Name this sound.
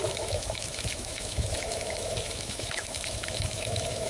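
water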